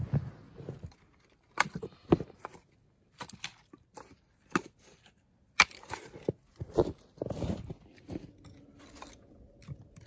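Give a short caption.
Split kindling sticks knocking and clattering as they are laid into a rusty steel barrel fire pit, as scattered sharp knocks.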